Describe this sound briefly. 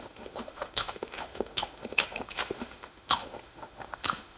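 Close-miked chewing and biting of a toasted Korean street-toast sandwich, with many crisp crunches and wet mouth sounds. A few louder bites stand out now and then.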